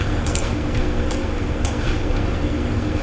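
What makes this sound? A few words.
computer keyboard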